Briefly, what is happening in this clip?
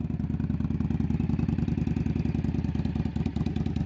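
The V-twin engine of a 2018 Indian Scout Bobber idles steadily through a Freedom Performance Combat 2-into-1 exhaust.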